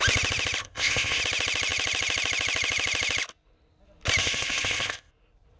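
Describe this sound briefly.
Airsoft electric rifle (AEG) firing in full-auto: four bursts of rapid, evenly spaced shots.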